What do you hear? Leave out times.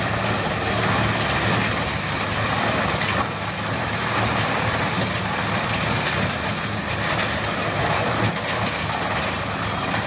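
Vermeer HG4000 horizontal grinder running steadily under load: its diesel engine drones while the mill grinds waste wood.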